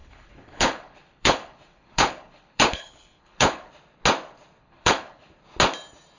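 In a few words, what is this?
pistol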